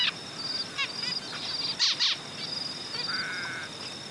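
Zebra finches giving short nasal calls: the parents coaxing their fully fledged young out of the nest. Two loud calls come about two seconds in, and a longer call follows over a steady, fast, high twittering.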